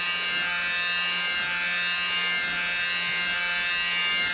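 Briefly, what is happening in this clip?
Handheld hair dryer running steadily with a high motor whine as it blows the wet acrylic paint and cell activator outward.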